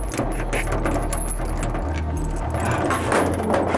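Rapid metallic clinking and jangling, many small clicks close together, over a steady low hum.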